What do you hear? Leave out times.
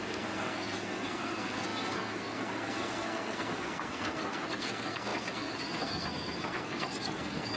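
Caterpillar 953C track loader's diesel engine running steadily as the machine travels, its steel crawler tracks clanking and squealing on and off over the dirt and rock.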